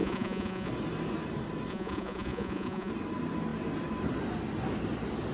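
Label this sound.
subway train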